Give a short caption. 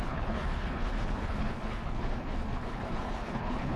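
Steady road and engine noise heard inside the cab of a moving pickup truck: an even, low rumble of the tyres and drivetrain.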